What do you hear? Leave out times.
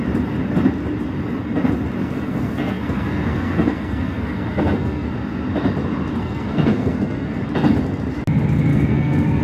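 Diesel railcar running fast, heard from on board, with repeated clicks of the wheels over rail joints.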